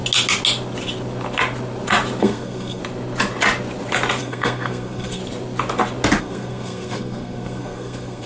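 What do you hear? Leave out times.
Large plastic building blocks clicking and clacking as they are pressed onto each other and set down, in irregular sharp clicks.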